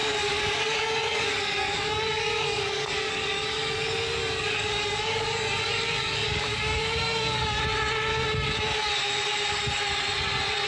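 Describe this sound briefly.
Small homemade cardboard quadcopter's four propellers and electric motors buzzing steadily in flight, a droning tone that wavers slightly in pitch.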